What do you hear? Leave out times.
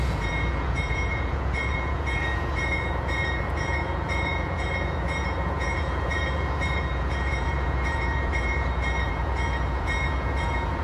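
CSX freight train's GE diesel locomotives approaching slowly.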